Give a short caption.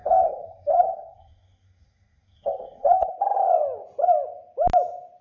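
Spotted dove cooing in two phrases of about five notes each.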